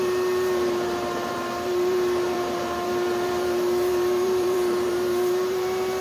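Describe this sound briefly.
Shop vac running steadily with a high motor whine.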